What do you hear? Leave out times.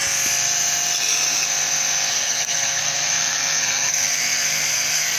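Steady hum of a small electric motor.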